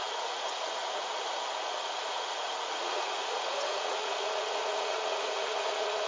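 Steady rushing airflow noise on the flight deck of a Boeing 737-800 in flight. About two and a half seconds in, a two-note hum rises in pitch and then holds steady.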